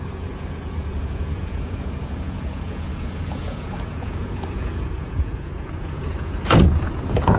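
Low steady rumble of handling noise on a handheld microphone, then sharp knocks about six and a half seconds in and again near the end.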